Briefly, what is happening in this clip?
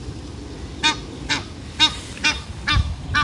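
Egyptian geese honking.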